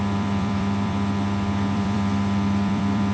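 Steady electrical mains hum: a constant low drone with a row of evenly spaced overtones, unchanging throughout.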